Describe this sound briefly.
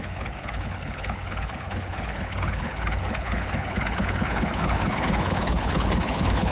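Massey Ferguson 185 tractor's Perkins four-cylinder diesel idling with a steady rapid diesel knock.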